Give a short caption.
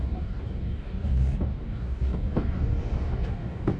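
Heritage railway passenger coach running along the line: a steady low rumble with the clickety-clack of wheels over rail joints and scattered sharp clicks, heard at an open window.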